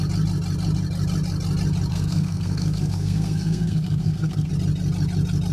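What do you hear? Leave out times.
Old hot rod's engine running at low speed, heard from inside its open cab as it cruises slowly.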